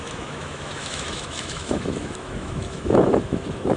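Outdoor street ambience dominated by wind buffeting the microphone, over a low rumble of vehicles. It swells louder about two seconds in, again around three seconds in and at the end.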